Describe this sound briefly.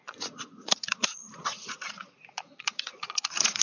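Handling noise of a phone being moved: irregular clicks, knocks and rubbing scrapes on its microphone.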